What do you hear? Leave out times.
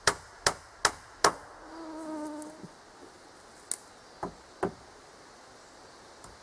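Hammer driving nails into wooden boards.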